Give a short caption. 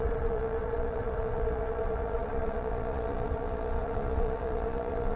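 Vitilan U7 fat-tire electric bike cruising at about 27 mph. A steady whine from the drive runs over wind on the microphone and road rumble from the tires.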